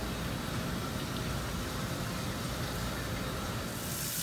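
Steady low rumble and hiss of machinery beside a live-lobster tank, typical of the tank's water pump and store refrigeration. Near the end a louder hiss of running tap water takes over.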